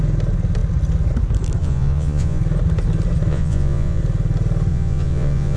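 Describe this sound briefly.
Motorcycle engine running steadily under way, a loud continuous low rumble.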